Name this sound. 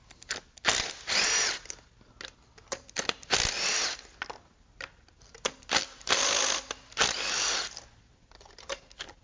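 power tool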